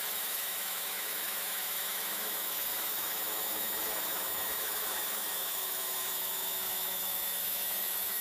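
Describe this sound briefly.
Small unmanned model helicopter with a spraying rig, its motor and rotors running at a steady high whine.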